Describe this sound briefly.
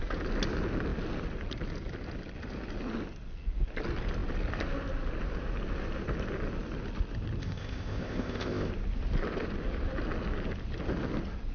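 Wind buffeting an action camera's microphone as a Nukeproof Pulse downhill mountain bike rides fast down a dirt trail: a constant rumbling rush of air and tyre noise, broken by frequent knocks and rattles as the bike goes over bumps.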